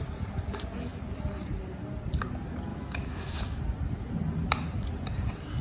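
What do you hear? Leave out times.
Spoon clicking and scraping against a ceramic plate while scooping rice, in irregular sharp clinks.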